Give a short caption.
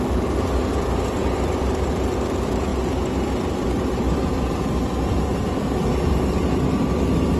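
Kubota ER470 combine harvester running steadily as it harvests rice, its diesel engine and threshing machinery making a constant mechanical drone.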